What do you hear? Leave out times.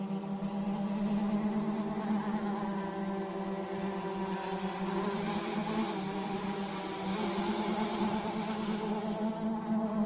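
Tarot X6 hexacopter's six motors and propellers droning in flight, a steady multi-toned hum whose pitch bends up and down several times as the motor speeds change.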